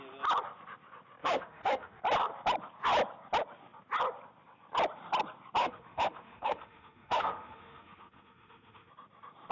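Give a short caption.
Hog-hunting cur dogs barking and yelping.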